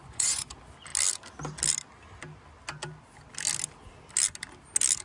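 Hand tool being worked on the engine in short ratcheting strokes, about seven quick bursts of clicking at irregular intervals.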